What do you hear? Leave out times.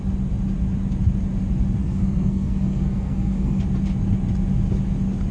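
Steady cabin hum inside a parked Airbus A320.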